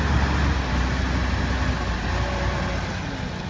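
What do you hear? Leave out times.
Cat 924G wheel loader's diesel engine running and revving up and down as the machine drives and manoeuvres.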